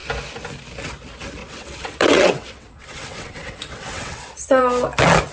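Paper towel sheets torn off a roll: two short, loud rips about three seconds apart, with soft handling rustle between.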